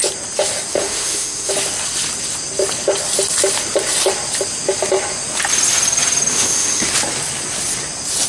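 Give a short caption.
Insects chirping in a steady high drone, with scattered light taps and scrapes of hands working wet mud and setting pebbles.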